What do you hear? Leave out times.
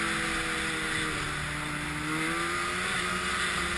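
Snowmobile engine running while riding, its pitch drifting up and down with the throttle.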